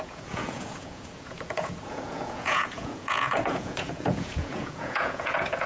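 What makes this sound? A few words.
track saw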